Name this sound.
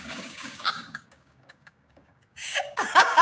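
laughter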